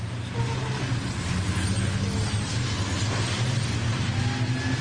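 Several racing trucks' turbo-diesel engines running together as the pack goes through the corner, a steady low drone with a hiss over it.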